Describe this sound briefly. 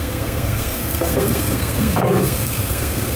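Pumpkin and long beans sizzling steadily in sauce in a nonstick wok, with a few sharp knocks and scrapes of a silicone spatula against the pan.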